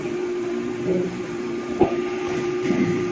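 Steady electrical hum over quiet room tone, with faint voices in the background and a single sharp click a little past halfway.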